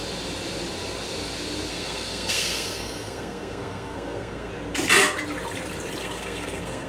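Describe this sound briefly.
Stainless-steel toilet in an M7 railcar restroom flushing.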